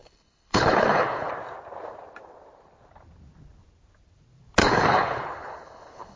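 Two shotgun shots about four seconds apart at a woodcock in flight. Each is a sharp crack followed by a long rolling echo through the forest that fades over a couple of seconds.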